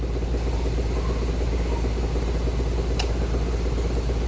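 Steady low hum with an even background hiss, broken only by two faint clicks, about three seconds in and near the end.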